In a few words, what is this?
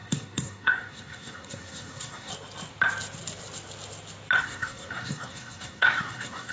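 mortar and pestle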